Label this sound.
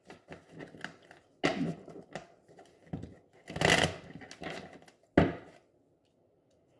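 playing cards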